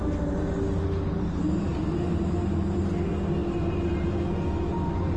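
Loud steady droning hum of the cooling and air-handling units in an indoor snow hall, with a strong low rumble and a few held tones over it.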